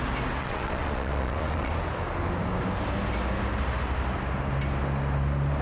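Steady road traffic noise with a low hum, and faint ticks about every second and a half.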